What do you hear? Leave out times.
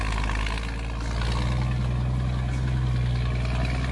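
Scania truck's diesel engine with a straight-through exhaust running at low revs, a steady low rumble.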